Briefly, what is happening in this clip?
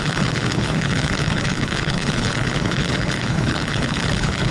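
Bunsen burner's blue gas flame burning with a steady low rush and hiss.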